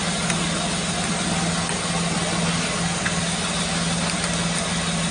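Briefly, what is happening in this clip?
A steady low electrical hum.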